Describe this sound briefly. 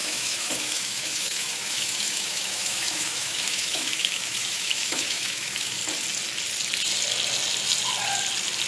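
Stuffed okra sizzling as it fries in oil in a non-stick pan, with a spatula now and then scraping and knocking against the pan as it is stirred.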